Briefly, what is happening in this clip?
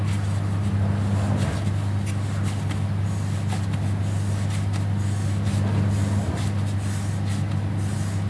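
Hands working and tightening a ball of sourdough on a floured stone countertop: soft, irregular rubbing and shuffling, over a steady low hum.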